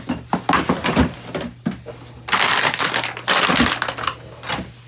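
Plastic rustling and crinkling with light knocks, as things are handled in a cabinet. There are a few knocks at first, then two louder bursts of crinkling in the middle and a short one near the end.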